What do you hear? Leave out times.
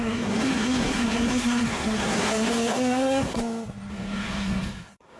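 Rally cars' turbocharged engines running hard past the roadside, in two passes split by a brief drop-out.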